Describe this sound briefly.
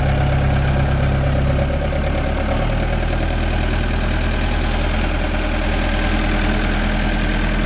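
Bobcat 863 skid steer's diesel engine running just after starting.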